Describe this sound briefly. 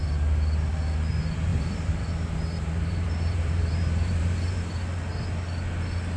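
Heavy construction machinery's engine running at a steady low hum, with night insects chirping in an even, repeating rhythm above it.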